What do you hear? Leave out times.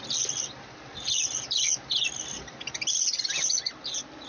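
Budgerigars chirping.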